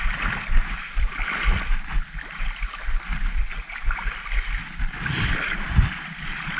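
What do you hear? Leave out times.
Shallow seawater in a rock pool sloshing and gurgling around the camera and a hand reaching in.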